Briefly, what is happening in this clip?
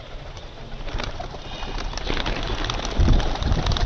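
A flock of domestic pigeons cooing.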